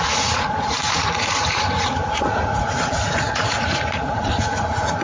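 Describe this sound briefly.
Paper and card rustling and scraping as a K-pop album's photobook pages are flipped and cards and the postcard are handled, over a faint steady hum.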